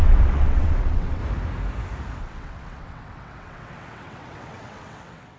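A deep low rumble that fades away over about three seconds, leaving a faint hiss that cuts off just before the end.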